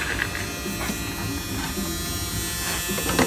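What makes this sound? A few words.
starter motor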